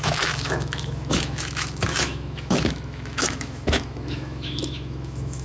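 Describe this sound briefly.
Irregular scuffs, scrapes and knocks of a person crawling and climbing across a roof, about a dozen separate sharp contacts of shoes and hands on the roofing.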